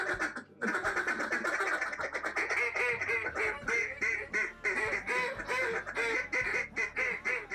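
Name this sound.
duck call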